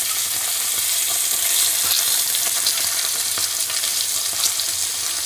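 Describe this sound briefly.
Boneless milkfish (bangus) fillets frying in oil in a pan.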